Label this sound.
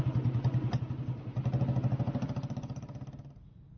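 engine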